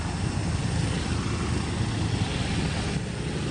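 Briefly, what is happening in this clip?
Steady low rumble of motor traffic.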